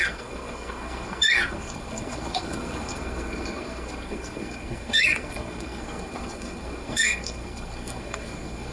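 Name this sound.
parrot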